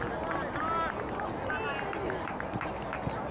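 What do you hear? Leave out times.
Indistinct shouts and calls from people around a soccer field, several voices overlapping.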